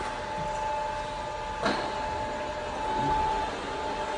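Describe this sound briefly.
Volz FUS 33 universal milling machine running, its drive giving a steady whine whose tones shift a few times.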